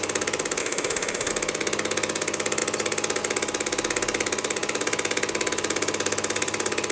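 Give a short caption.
Film projector running: a steady mechanical whirr of the mechanism with a constant hum and hiss, unchanging throughout.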